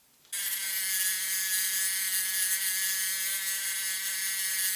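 Handheld rotary tool running at a steady high speed, its abrasive wheel held against a diecast metal toy truck cab to clean up the cut edge. A steady whine that starts suddenly about half a second in.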